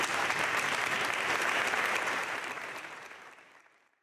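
A room of people applauding, a dense steady round of clapping that fades away in the last second or so.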